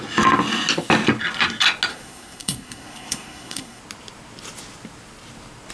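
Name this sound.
lock cylinder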